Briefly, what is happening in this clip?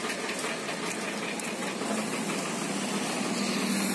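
Auto rickshaw engine running steadily at idle.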